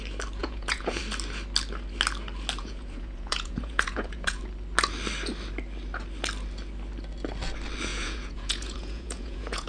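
A person chewing mouthfuls of oven-baked Findus Pommes Noisettes potato balls, with irregular clicks and smacks of the mouth close to the microphone.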